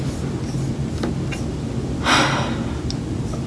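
A woman's breathy exhale, a word half-whispered on the breath about two seconds in, over quiet room tone with a few faint clicks.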